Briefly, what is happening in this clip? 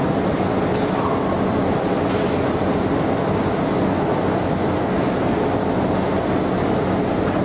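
CNC vertical shaping lathe running steadily, its spindle turning a porcelain insulator blank under the cutting tool: a loud, even mechanical noise with a steady low hum and a few faint clicks.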